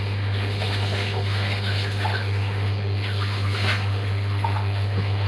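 A steady low hum under a faint hiss, with a few soft clicks about one and a half and three and a half seconds in.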